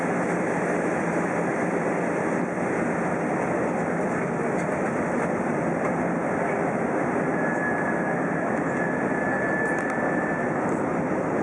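Steady cabin noise of an Airbus A320 in flight on its descent: an even rush of airflow and jet engine drone heard from inside the cabin. A faint thin whine comes in for a few seconds past the middle.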